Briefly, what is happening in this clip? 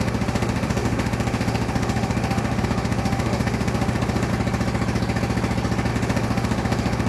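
Engine-driven clay brick-moulding machine running with a steady, unchanging drone.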